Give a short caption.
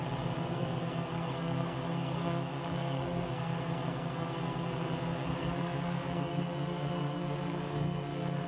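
DJI Phantom quadcopter's motors and propellers, heard from the camera mounted on it: a steady hum made of several tones, shifting slightly in pitch as it flies.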